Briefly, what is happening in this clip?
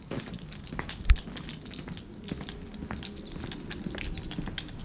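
Footsteps on an asphalt lane: a run of light clicks and scuffs.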